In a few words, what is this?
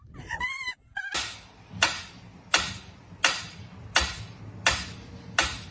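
metronome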